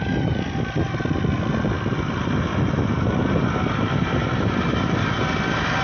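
Valmet 65 tractor's diesel engine running steadily under load while pulling a three-disc plough through the soil, getting a little louder as the tractor comes up close.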